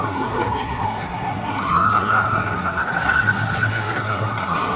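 Emergency vehicle siren wailing, its pitch slowly rising and falling about once every four to five seconds, over steady outdoor background noise.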